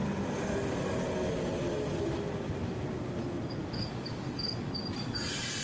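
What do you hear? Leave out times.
JR 115-series electric train pulling into a station: wheels and running gear rumbling on the rails while the traction motors' whine falls steadily in pitch as it brakes.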